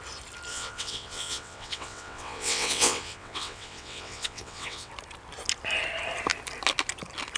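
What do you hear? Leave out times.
Close-miked eating: people chewing and biting into braised chicken with wet mouth sounds, among many short sharp clicks.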